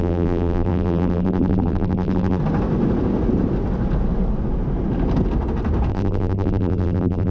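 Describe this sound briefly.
Tunnel car wash heard from inside the car: water spray and foam brushes and cloth strips scrubbing over the body and windshield.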